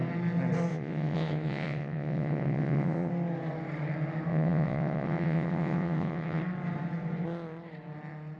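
Renault Twingo Twin'Cup race cars' engines running hard as several cars pass one after another, their pitch rising and falling as they brake and accelerate through a chicane. The sound fades out near the end.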